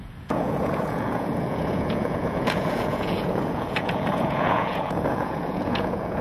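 Skateboard wheels rolling over rough asphalt: a steady rumble that starts suddenly about half a second in, with a few sharp clicks as the wheels cross cracks.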